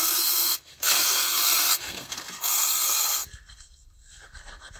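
Aerosol cleaner spray can hissing in three bursts of under a second each, with a brief weaker one between the second and third, onto a motorcycle engine's mesh oil strainer screen to wash out metal shavings. After that comes faint rubbing as the screen is wiped in a paper towel.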